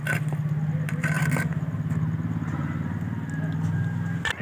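A steady low mechanical hum throughout, with light clicks and scrapes as the cooked tandoori chicken pieces are handled on a ceramic plate, and one sharp, loud click about four and a half seconds in.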